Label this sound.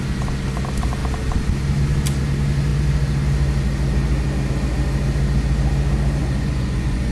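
truck engine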